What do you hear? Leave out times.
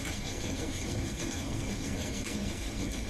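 Scattered sharp crackles and pops of a wood fire burning in a cooking stove.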